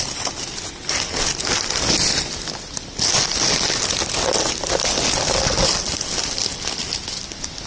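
Dry fallen leaves and twigs crinkling and crackling under a hand that works through the leaf litter to pick a mushroom. The crackling comes unevenly, with louder spells about one and a half seconds in, about three seconds in and about five and a half seconds in.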